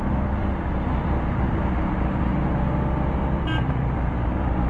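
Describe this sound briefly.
Motorcycle riding in city traffic: a steady engine and road rumble.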